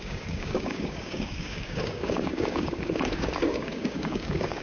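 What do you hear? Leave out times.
Bicycle riding a bumpy dirt forest trail: wind on the microphone and tyre rumble.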